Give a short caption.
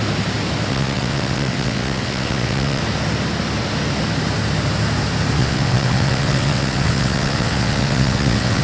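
Steady rushing noise.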